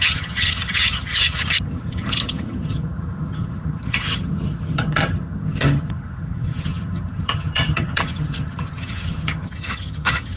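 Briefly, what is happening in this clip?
Irregular metallic clicks and short scrapes of a socket wrench and gloved hands working at the speedometer cable fitting on a Nissan D21 pickup's transmission.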